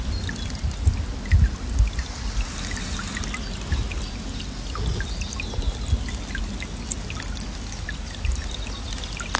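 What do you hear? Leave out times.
Outdoor ambience: a steady rushing hiss with a low, gusty rumble and a few dull thumps, as of wind buffeting the microphone.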